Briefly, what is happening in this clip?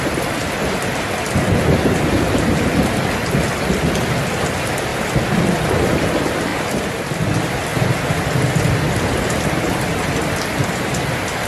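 Heavy rain pouring down steadily, with low rolling thunder swelling up and fading away several times.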